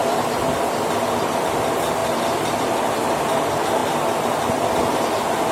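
Steady background noise with a faint steady hum running through it, unchanging throughout.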